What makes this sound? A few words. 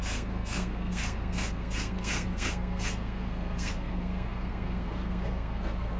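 spray can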